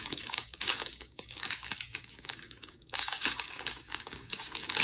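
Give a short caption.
Foil wrapper of a Pokémon trading card promo booster pack being torn open and crinkled by hand, a dense run of sharp crackles and rips.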